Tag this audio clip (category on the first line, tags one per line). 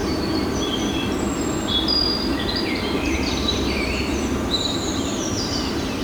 Soundscapes > Nature
phenological-recording
weather-data
field-recording
raspberry-pi
natural-soundscape
data-to-sound
alice-holt-forest